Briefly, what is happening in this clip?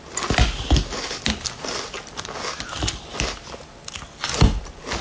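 A person chewing a mouthful of crunchy frosted cornflakes cereal close to a phone microphone: irregular crunches.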